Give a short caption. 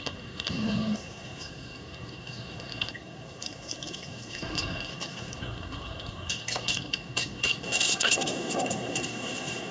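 Cooking sounds.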